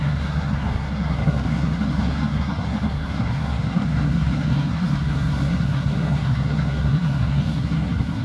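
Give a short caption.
2006 Challenger MT665B tractor's 8.4-litre turbocharged six-cylinder Sisu diesel engine running steadily as the tractor drives.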